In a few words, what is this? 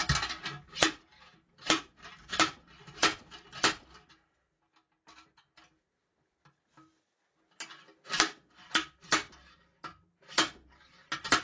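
slide hammer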